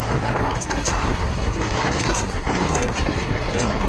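Wind buffeting the microphone and the rumble of a mountain bike rolling fast down a rough trail, with scattered sharp clicks and knocks from stones and the bike.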